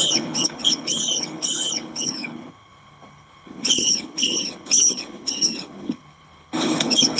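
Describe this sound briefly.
Rat or mouse squeaking: rapid rows of short, high-pitched squeaks over a low rustling noise.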